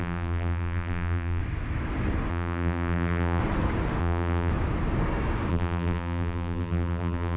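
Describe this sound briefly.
Car driving through city traffic: a steady low rumble of engine and tyres on the road, with a constant engine hum.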